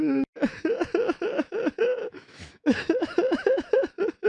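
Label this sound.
crying person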